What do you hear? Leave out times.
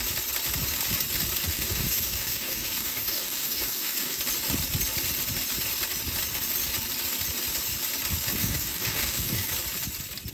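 Tripod game feeder going off: its spinner throws corn out onto the ground in a dense, steady hiss of scattering kernels.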